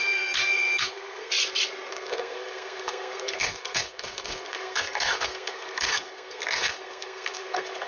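Car lift raising the car, its motor whining steadily under the clicking of its safety catches about twice a second, and stopping about a second in. Then irregular metallic clicks, knocks and scrapes of hand work as the front wheel is taken off.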